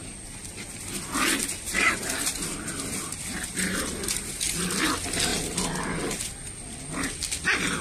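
Two Rottweiler puppies play-fighting, giving short yips and low growls, with the crackle of a dry coconut palm frond they are tugging and trampling.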